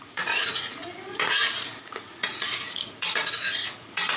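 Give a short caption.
A metal spatula knocking and scraping against a metal kadai as a thick poppy-seed curry is scraped out into a steel bowl.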